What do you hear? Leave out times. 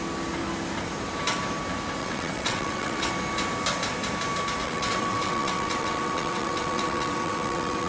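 Automatic horizontal hydraulic baler running, with a steady mechanical hum and several held tones.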